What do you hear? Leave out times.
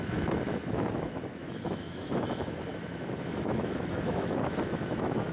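Motorbike riding at speed: wind buffeting the microphone in irregular surges, over the bike's engine and road noise.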